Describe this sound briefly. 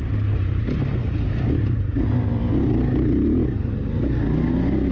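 A dirt bike's engine, heard from on board, revving hard and changing pitch as it rides a dirt track.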